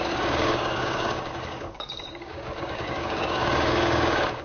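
Janome sewing machine stitching through many layers of fabric and bias tape, running in two bursts with the motor speeding up in each; it stops shortly before the end.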